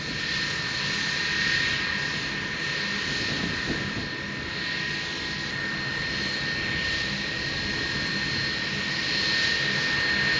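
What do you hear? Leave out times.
Airbus A320's twin IAE V2500 turbofans running at low taxi power, a steady jet rumble with a high, even fan whine and no spool-up.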